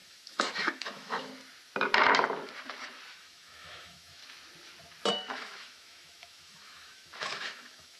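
Pot and utensil handling as pieces of raw tripe are put into a metal cooking pot: a run of short scrapes and knocks, the loudest about two seconds in, and a ringing metal clink about five seconds in.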